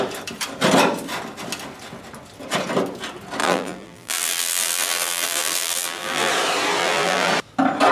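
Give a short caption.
Hammer blows on rusted steel channel iron of a dump truck box, knocking out rust: irregular strikes.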